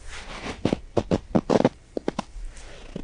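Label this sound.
snow footsteps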